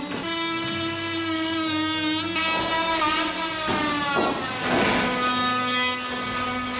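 Cordless drill running while boring into a wall: a loud motor whine whose pitch steps up and down several times as the bit loads and frees, with gritty drilling noise at moments.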